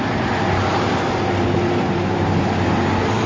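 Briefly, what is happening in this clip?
Northern Class 156 and Class 150/2 diesel multiple units pulling away under power, engines running with a steady drone.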